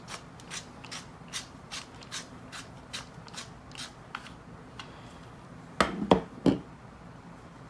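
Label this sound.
cue tip tool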